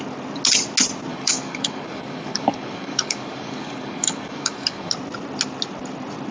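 Small sharp clicks and ticks of folding-knife parts (blade, pivot and handle scale) being handled and fitted together during reassembly: a few louder clicks about half a second in, then lighter scattered ticks.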